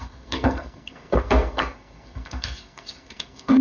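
Handling noise of oracle cards, a cardboard deck box and its booklet on a table: a series of light clicks and taps, with a dull knock against the microphone about one and a half seconds in.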